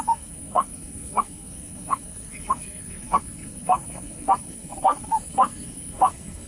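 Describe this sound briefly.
White-breasted waterhens calling.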